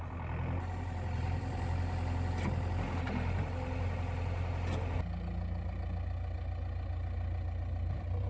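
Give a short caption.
JCB 3DX backhoe loader's diesel engine started on the key: a few clicks.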